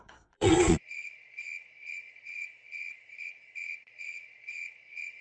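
Cricket chirping: a steady run of high chirps, nearly three a second, starting abruptly right after a short, loud burst of noise about half a second in.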